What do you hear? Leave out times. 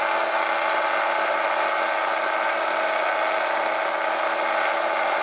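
Eight-wheeled trial truck's diesel engine running steadily under heavy load as it crawls up a steep rocky slope.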